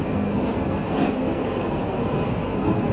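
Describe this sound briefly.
Hyundai 110 excavator working with its diesel engine running steadily under load, the bucket pressing into the tree's branches. Short high squeals come and go over the engine, with a few sharp cracks.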